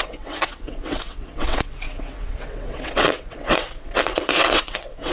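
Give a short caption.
Shaved ice being bitten and chewed close to the microphone: dense, irregular crunching.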